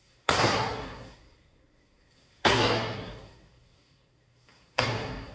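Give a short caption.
A homemade rubber throwing strap, cut from tyre rubber, whipped forward and slapped hard against a wall in a javelin arm drill.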